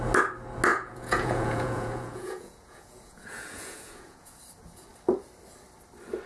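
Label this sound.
mallet and gouge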